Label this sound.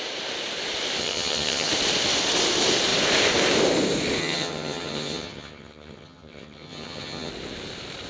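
wind noise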